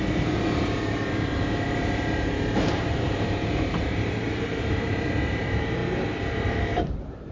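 Electric lift motor of a motorhome's drop-down bed over the cab, running steadily as it lowers the bed: a quiet, even hum with a thin high tone, stopping about six and a half seconds in.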